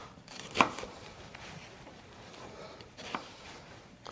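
Kitchen knife cutting through an onion onto a plastic cutting board. It gives a few separate sharp knife strikes at uneven spacing, the loudest about a second in and two more near the end.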